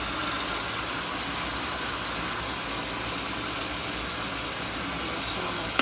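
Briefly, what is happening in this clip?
A steady electric motor whir from a kitchen appliance.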